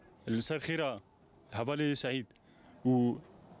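A man speaking in short phrases, with a high, evenly pulsing insect chirp repeating in the pauses between them.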